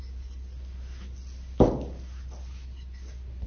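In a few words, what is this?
dough handling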